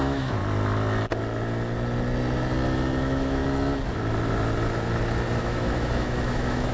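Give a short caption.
TVS Raider 125's single-cylinder engine at full throttle, revs climbing hard through the gears with three quick upshifts that each drop the pitch before it rises again. After the last shift the engine pulls on in fourth gear, its pitch rising slowly.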